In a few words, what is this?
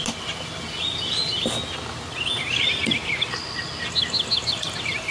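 screwdriver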